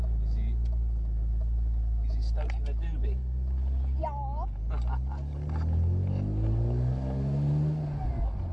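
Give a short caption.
BMW M Roadster's straight-six engine driving and accelerating, heard from the open cabin with the roof down.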